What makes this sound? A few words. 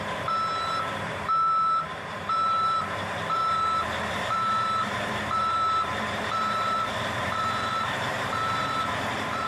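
backup alarm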